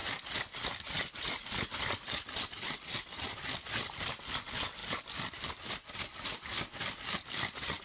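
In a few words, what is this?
bottle caps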